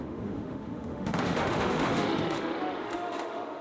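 Skateboard with eight wheels (doubled trucks) rolling on the skatepark deck. About a second in comes a burst of sharp clacks and rattling from the board and wheels that then eases back to the rolling rumble.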